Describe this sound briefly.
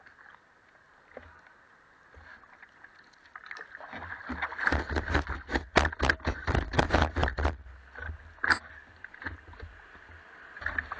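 Seawater heard at water level from a surfboard-mounted camera.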